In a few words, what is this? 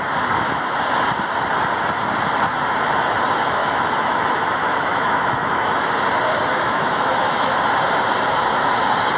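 traffic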